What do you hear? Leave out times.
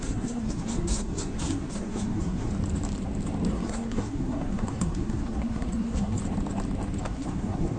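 Holland lop rabbit crunching a piece of apple.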